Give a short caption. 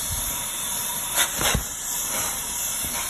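Hot-water extraction upholstery tool on a vacuum hose working over a fabric sofa cushion: a steady high hiss of spray and suction.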